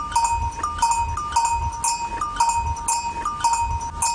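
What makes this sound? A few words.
goat bell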